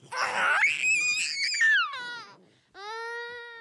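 A young child's voice: a loud, very high-pitched shriek starting just after the start, falling in pitch around two seconds in. About three seconds in comes a long, steady held 'aah', like a cry.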